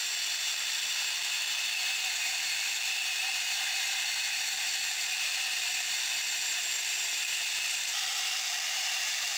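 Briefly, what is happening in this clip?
The chain tracks and drive of a home-built chipboard crawler-tractor prototype running steadily: a continuous mechanical rattling whir of gearing and track links as the tracks turn.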